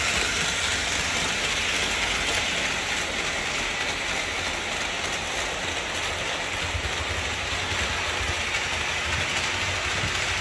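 Märklin 37379 HO-scale Class 101 model electric locomotive pulling coaches around the layout: a steady rolling hiss of wheels on the metal track with a low rumble underneath.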